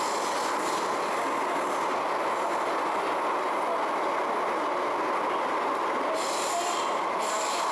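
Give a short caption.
MTR M-Train electric multiple unit running through a tunnel, heard from inside the car.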